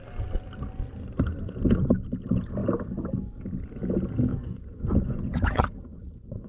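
Muffled underwater water noise and bubbling, heard through a speargun-mounted camera's housing as a spearfisher swims up toward the surface. There is a short, brighter rush of water about five seconds in.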